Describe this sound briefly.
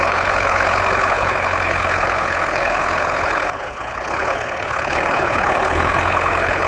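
Diesel engine of a front-loader tractor under load as it climbs a steep dirt slope, its sound swelling and easing in stretches.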